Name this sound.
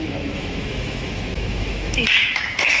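clapping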